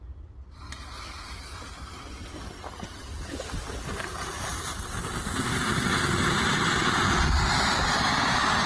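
Small firework fountain (a Pyroart Glanzpunkte silver-star volcano) hissing as it sprays sparks, starting about a second in and growing steadily louder over the next several seconds.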